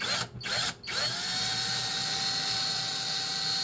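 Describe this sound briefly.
DeWalt 18V cordless drill/driver with a Phillips bit driving a longer screw through a shelf bracket into the wall.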